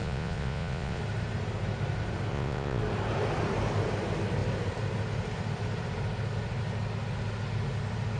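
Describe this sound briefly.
KiHa 58 diesel railcar's engine running steadily with a low hum as the car pulls slowly out of the depot.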